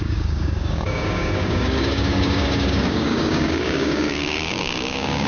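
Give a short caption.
Four-stroke KTM SX-F motocross bike engine revving hard, its pitch rising and falling again and again as the throttle is opened and closed.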